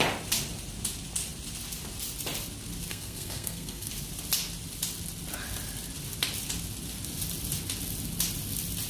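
Fire of damp cypress branches crackling and hissing, with irregular sharp pops every second or two.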